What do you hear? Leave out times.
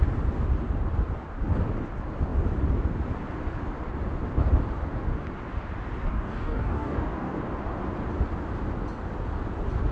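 Boeing 777-200ER's Rolls-Royce Trent 800 turbofans on final approach.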